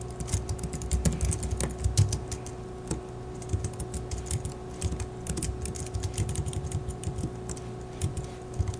ATLS 301 - A Day in an Office